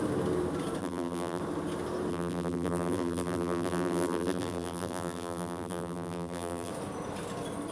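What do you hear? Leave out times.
Cabin sound of a New Flyer XN40 bus under way.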